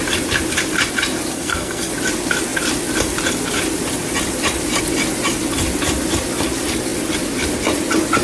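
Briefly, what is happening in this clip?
Metal fish scaler scraping the scales off a red sea bream in runs of quick strokes, under a steady spray of running water.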